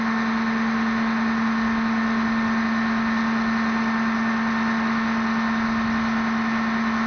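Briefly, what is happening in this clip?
Diesel engine and hydraulic system of a DAF rear-loading refuse truck running steadily through a compaction cycle and the tailgate lift for ejecting.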